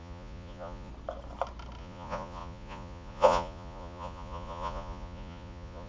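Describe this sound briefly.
Irregular clicks, clunks and rattles of plastic and metal parts being handled as the fuel rail and injectors on a GM 3800 V6 are worked loose from the intake, over a low steady hum.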